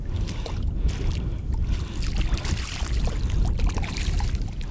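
Shallow river water splashing and lapping at a sandy edge as a small released fish swims off, over a steady low wind rumble on the microphone.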